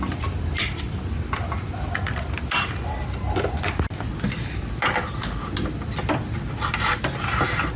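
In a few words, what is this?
circuit board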